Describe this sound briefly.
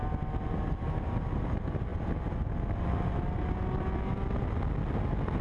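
Loud wind rushing over the microphone as the 2000 Toyota MR2 Spyder's stock 1ZZ 1.8-litre four-cylinder drives at track speed. The engine is heard underneath.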